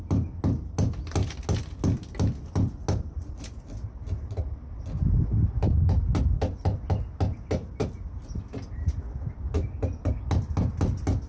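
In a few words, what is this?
hammer on glass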